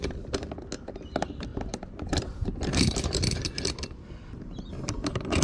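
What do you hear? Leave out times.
Irregular metallic clinking, jangling and scraping of anchor chain and deck fittings being handled at the bow roller while the anchor is locked off.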